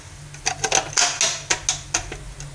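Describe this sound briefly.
Plastic rocker switch on a kitchen switch board being clicked on and off again and again, working a sticky switch free.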